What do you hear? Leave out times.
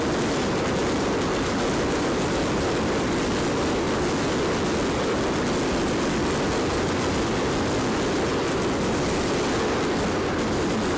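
Ground firework fountains spraying sparks, making a loud, steady rushing hiss with no separate bangs.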